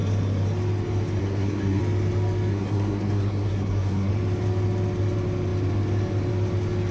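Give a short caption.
Tractor engine running steadily under load while pulling and driving a Welger round baler, heard from inside the cab, with a whine that comes and goes.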